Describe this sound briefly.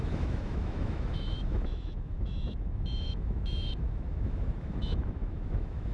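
Airflow buffeting the microphone in flight.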